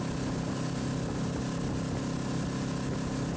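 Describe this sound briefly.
MasterCraft X2 tow boat's inboard engine running steadily at towing speed, with the rush of its churning wake. The engine note holds constant with no change in pitch.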